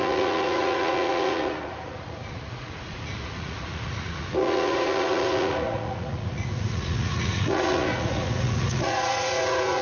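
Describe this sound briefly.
CSX diesel freight locomotive's air horn blowing a series of long and short blasts for a grade crossing as the train approaches, over a low engine rumble that grows louder. The last blast drops in pitch as the lead locomotives pass. A crossing bell rings faintly and steadily in the first part.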